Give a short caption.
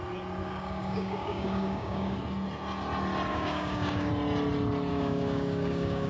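Moki 400 radial engine of a half-scale Gee Bee R2 model aircraft running at flying power overhead.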